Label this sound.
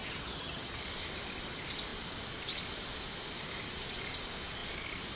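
bird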